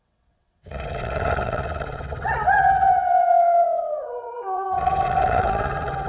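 Wolf howling: a long howl that swoops up and then slides slowly down, with a second, lower howl taking over and holding steady, over a steady background rush that starts about half a second in.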